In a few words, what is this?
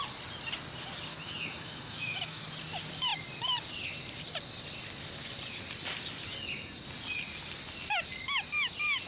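capuchin monkey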